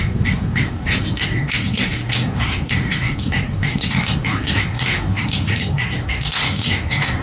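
Rose-ringed parakeet's claws tapping and scratching on a wooden board as it walks about: a quick, uneven run of small sharp clicks, several a second, with one louder click near the end.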